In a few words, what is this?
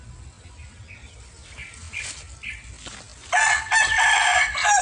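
rooster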